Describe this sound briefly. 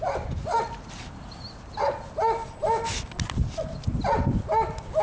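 Young puppies barking in play: short, high barks in quick runs of two to four, again and again.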